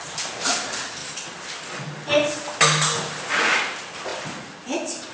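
Sharp metallic clinks and knocks, several of them, as a dog moves along a row of scent tins on concrete stairs during a nosework search, with a few low murmurs of a person's voice between them.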